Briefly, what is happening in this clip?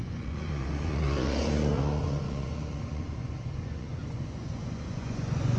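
Motor vehicles passing by one after another.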